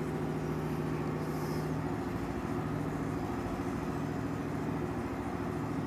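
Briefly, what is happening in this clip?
Steady mechanical hum with a few pitched lines that shift in strength now and then, over faint scratches and taps of a marker writing on a whiteboard.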